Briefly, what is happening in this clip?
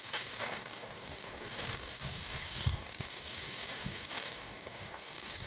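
Steak sizzling steadily as it sears on a grate set directly over a Weber chimney starter of burning lump charcoal, with scattered crackles and pops of fat.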